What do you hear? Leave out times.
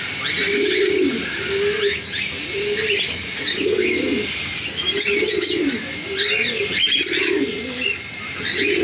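Cage birds calling together.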